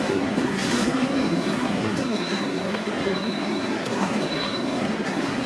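Steady loud drone of kitchen machinery, with a short high beep repeating about once a second.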